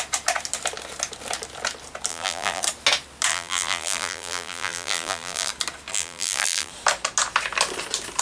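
Hand screwdriver backing screws out of the plastic side cover of a Parkside PISE 800 A1 inverter generator: a run of small, irregular clicks and ticks, with one louder click cluster about six seconds in.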